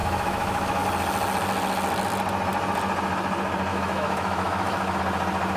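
Fishing boat's engine running steadily, an even drone with a constant low hum.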